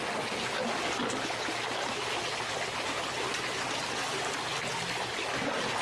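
Wet concrete being scooped by hand from a plastic mixing tub into a plastic mold: a few short scrapes and knocks, the loudest cluster near the end, over a steady hiss with a faint low hum.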